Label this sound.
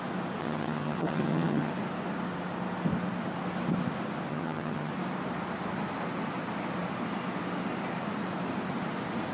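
diesel locomotive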